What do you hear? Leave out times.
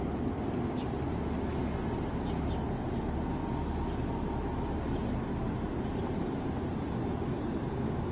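Steady low engine rumble of a ship under way.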